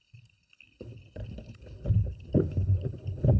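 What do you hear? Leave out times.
Water sloshing and rumbling around an underwater camera as it is moved through shallow water, in irregular low surges with short lulls, over a faint steady high hiss.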